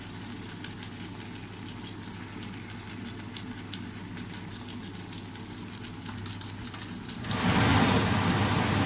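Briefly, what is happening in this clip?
Dried fish with tomatoes and onions sizzling and simmering in oil in a frying pan, a steady hiss with small scattered crackles.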